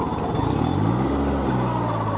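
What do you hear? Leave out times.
Kubota B2441 compact tractor's three-cylinder diesel engine struggling in deep mud.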